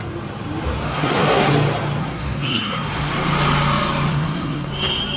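A motor vehicle's engine running past, its hum and noise growing louder about a second in, swelling again near four seconds and easing off near the end, with a short high tone twice.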